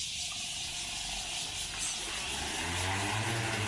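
DJI agricultural spray drone's rotors spinning up about three seconds in, a low multi-rotor hum that rises in pitch and grows louder as the drone lifts off. Insects chirr steadily in the background.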